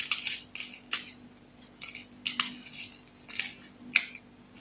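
Sheet of origami paper rustling and crackling under fingers as a fold is pressed and creased: faint soft scrapes with several sharp crackles.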